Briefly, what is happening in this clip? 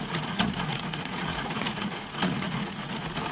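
Steady rain falling, with many individual drops pattering close by over a constant low rumble.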